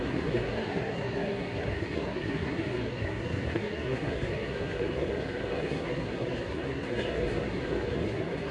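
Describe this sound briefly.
Freight train of BOXNHL open steel wagons rolling past at speed: a steady loud rumble and rattle of steel wheels on the rails with scattered clicks over the rail joints.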